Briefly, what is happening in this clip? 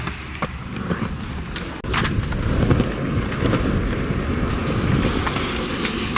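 Skateboard wheels rolling on smooth concrete, with several sharp clacks of the board popping and landing.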